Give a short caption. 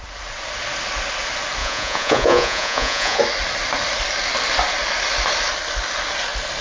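Cubes of smoked pork loin sizzling and frying in hot oil in a cast-iron Dutch oven as they are seared.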